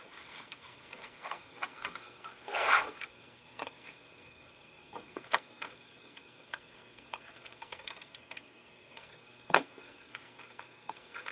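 Hands working thin wires into a plastic scale-model dashboard: scattered small clicks, rubs and rustles, with a louder rustle about two and a half seconds in and a single sharp click about nine and a half seconds in.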